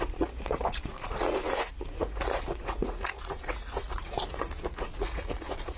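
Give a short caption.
Close-miked eating of saucy braised pork intestine rings: biting and chewing heard as a steady run of small wet mouth clicks and smacks, with a few louder bites.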